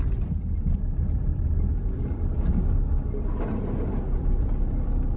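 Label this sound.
car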